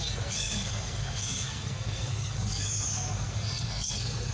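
Newborn macaque crying in short, high, arching squeals, three in a row, with quick high bird chirps near the end.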